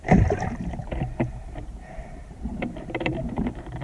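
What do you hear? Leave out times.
Water movement heard underwater as a diver swims with a speargun.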